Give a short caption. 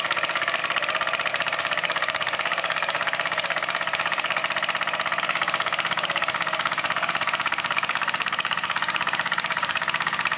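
Single-cylinder diesel engine of a 101B-3 walking tractor running steadily under load, driving a ditcher attachment that cuts a trench.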